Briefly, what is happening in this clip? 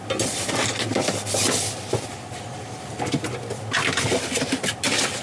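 Intermittent rustling and handling noises as sheets are laid out on a bed frame.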